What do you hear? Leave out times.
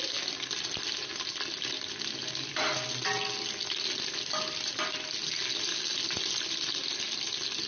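Whole spices (cinnamon stick, fennel seeds, poppy seeds and cardamom) sizzling steadily in hot oil in a stainless steel pressure cooker, stirred with a metal ladle. The ladle rings briefly against the steel pot a few times.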